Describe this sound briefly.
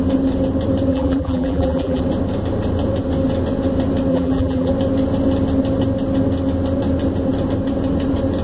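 Cab of a PKP ET22 electric locomotive under way: steady hum at two pitches over continuous rumbling track noise.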